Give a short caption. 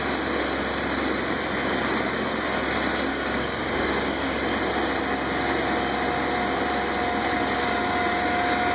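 Kubota B2100 compact tractor's three-cylinder diesel engine running steadily under load, driving a front-mounted Kubota B2660 snowblower as it throws snow.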